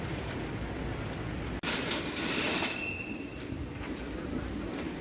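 Airport luggage trolley rolling and rattling over paving and floor tiles. About two seconds in it gets louder for a second, with a brief high squeal.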